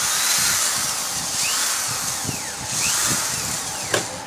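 Cordless drill-driver backing out the screws of a horn-speaker driver unit: two runs of motor whine, the pitch rising and falling as the trigger is worked, with a short pause between them and a click near the end.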